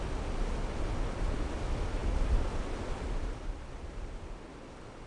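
Rushing water of a small mountain river cascading over boulders, a steady hiss. About three and a half seconds in it drops to a quieter, duller rush.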